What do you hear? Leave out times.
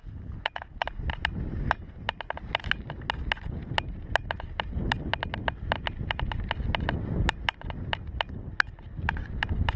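Mountain bike riding down a rough dirt trail: a constant rattle of sharp clicks and knocks from the bike over the bumps, over an uneven low rumble of tyres and wind.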